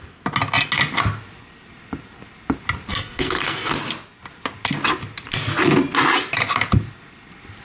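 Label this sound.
impact driver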